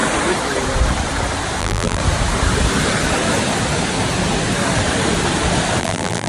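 A small stream of water cascading through a narrow rock channel, making a steady rushing and splashing.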